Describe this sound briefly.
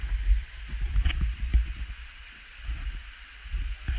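Waterfall splashing into a rock pool as a steady hiss, under irregular low rumbling bumps and sharp clicks of the action camera being handled and buffeted on its microphone.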